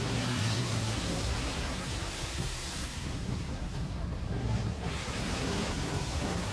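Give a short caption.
Strong wind buffeting the microphone over the steady rush of breaking waves and spray around a sailing catamaran in rough open sea, with a deep rumble underneath.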